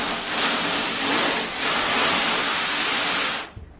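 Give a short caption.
Garden-hose spray hitting a silkscreen in a steel washout booth, washing the unexposed photo emulsion out of the design.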